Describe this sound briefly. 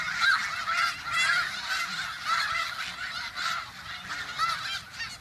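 A large flock of snow geese calling continuously, a dense chorus of overlapping honks and yelps.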